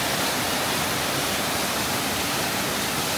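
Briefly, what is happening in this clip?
Waterfall plunging into a rock pool.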